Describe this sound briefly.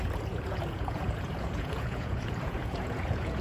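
Wind buffeting the microphone in a low, uneven rumble, with water lapping against the shore.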